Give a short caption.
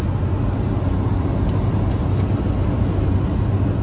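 Steady road noise inside the cab of a 2020 Toyota Tacoma 4x4 driving at highway speed: tyres and engine with a constant low hum.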